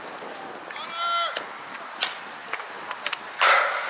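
Sounds of a youth softball game: a girl's high-pitched shout about a second in, then a single sharp crack a little after two seconds, and near the end a louder hard knock, the loudest sound here, as play breaks loose at home plate.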